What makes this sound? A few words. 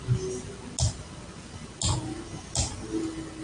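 computer mouse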